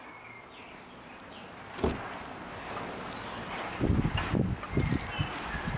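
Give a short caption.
Soft handling sounds of a wet lump of vermicast being pulled apart in the hand.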